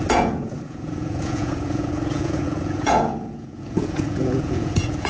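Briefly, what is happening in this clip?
Hammer blows on a steel punch against the concrete mixer drum's bearing.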